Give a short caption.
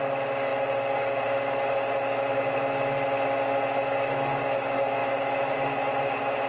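Stick blender running steadily with its blade under liquid in a glass pitcher. It is emulsifying a hot oil phase into a thickened water phase as the oil is poured in slowly.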